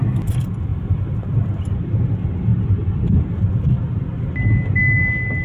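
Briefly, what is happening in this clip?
Road and engine rumble heard inside a moving car's cabin.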